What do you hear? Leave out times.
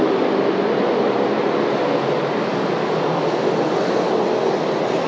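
Street traffic.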